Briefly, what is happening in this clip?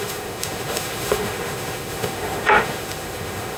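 Knitting needles clicking and tapping against each other as stitches are bound off by hand. A few sparse, short clicks.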